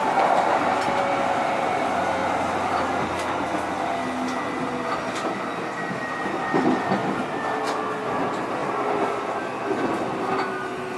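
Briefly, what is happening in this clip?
JR East E531 series motor car's VVVF inverter and traction motor whine, several tones falling slowly in pitch as the train slows, over rail running noise.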